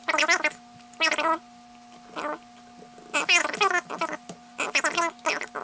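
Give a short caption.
Fast-forwarded narration: a man's voice sped up several times over into short, high-pitched chirping syllables with gaps between them. A faint steady tone runs underneath.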